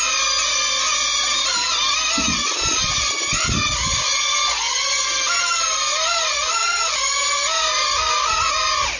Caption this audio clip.
Sound effects > Objects / House appliances
A drone starting, flying around and stopping. A bit of fuzzy wind noise.